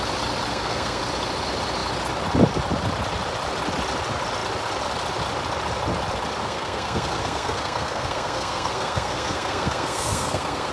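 Steady road-traffic noise with a heavy lorry's engine running, and a short, louder sound about two seconds in.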